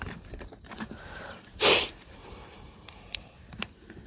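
A person sniffing once, a short sharp breath in through the nose, about two seconds in. Around it, faint clicks and ticks of small fishing tackle being handled.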